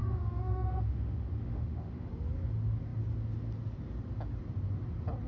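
Domestic hens calling: one drawn-out, steady call lasting about a second at the start, then a few soft, short clucks over a steady low rumble.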